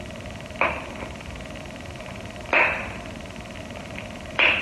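Three sharp clicks a little under two seconds apart, each with a short ring, over a faint steady room background.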